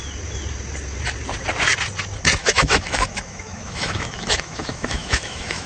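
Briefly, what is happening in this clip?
Phone handling: scattered light knocks, taps and rustles as it is picked up and set down.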